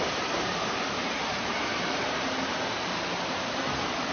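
Steady rush of water pouring into the start of a water slide tube.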